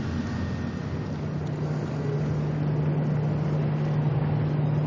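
A formation of four military helicopters (AH-64 Apache, AS565 Panther, EC725 Caracal and AS332 Super Puma) passing overhead: a steady rotor and engine drone. A low hum sets in about a second in, and the whole grows slowly louder.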